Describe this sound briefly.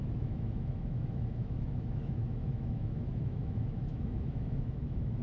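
Steady cabin noise of an Airbus A350-900 climbing out after takeoff, heard inside the cabin from a window seat behind the wing: the Rolls-Royce Trent XWB engines and the airflow past the fuselage make a loud, even rumble, with a faint steady hum above it.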